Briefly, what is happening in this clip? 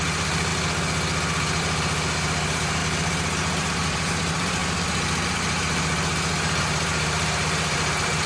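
Wood-Mizer LT15 sawmill's engine running steadily, not cutting.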